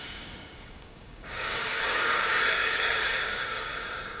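A woman breathing deeply: a soft in-breath, then from about a second and a half in a longer, louder out-breath that slowly fades.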